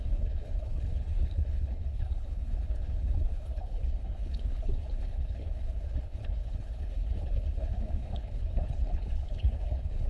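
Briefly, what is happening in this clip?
Underwater sound around swimming bottlenose dolphins: a steady low rumble of water moving against the camera, with a faint steady hum and a few faint sharp clicks scattered through it.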